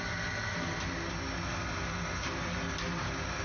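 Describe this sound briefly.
Frisco 1630 steam locomotive standing under steam: a steady hiss and hum of escaping steam and running machinery, broken by a few sharp clicks.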